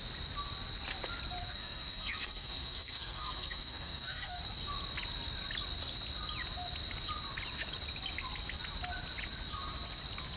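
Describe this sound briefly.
Nocturnal insect chorus: several steady, high-pitched trills layered together without a break, with many short chirping calls scattered lower down.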